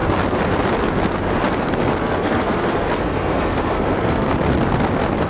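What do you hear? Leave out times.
Steady wind rushing over the microphone on a moving boat at sea, with the boat's engine and water noise beneath it.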